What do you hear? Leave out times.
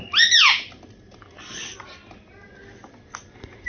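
Pet parrots (Alexandrine parakeets and cockatiels) feeding at a bowl.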